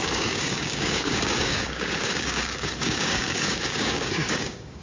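Close rustling and crackling right on the microphone as a dog's muzzle and fur brush against the phone, easing off near the end.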